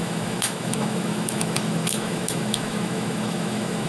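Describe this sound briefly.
Sharp, irregular metallic clicks as a short hook and tension wrench pick the spool pins of a brass euro cylinder lock, with the plug in a false set. About nine clicks come at uneven spacing.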